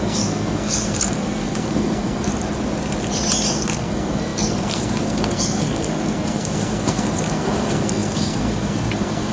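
Chewing crispy deep-fried pork knuckle (crispy pata), with scattered crunches of crackling and wet mouth clicks, the largest cluster about three and a half seconds in, and the crisp skin being torn apart by hand. A steady low hum runs underneath.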